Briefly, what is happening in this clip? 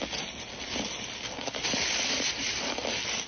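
Close-miked biting and chewing of hard, crunchy chunks.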